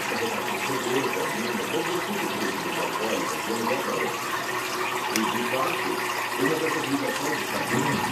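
Aquarium water running and bubbling steadily, the circulation of the tank's water, with a couple of louder low sounds near the end.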